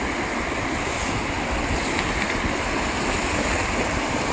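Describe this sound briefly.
Steady rushing of the fast-flowing Firehole River.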